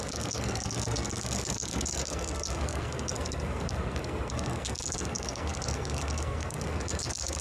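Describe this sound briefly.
Fingers rubbing and rolling small locks of hair against the scalp, giving a dry crackling rustle that comes and goes in irregular bursts.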